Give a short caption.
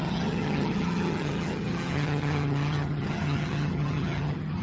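Engine of an off-road 4x4 revving, its pitch climbing and dropping several times.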